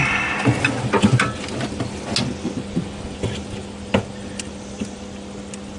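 A spanner working a fitting on the back of the alternator on a Nissan TD42 diesel makes irregular light metallic clicks and taps. The loudest tap comes about two seconds in.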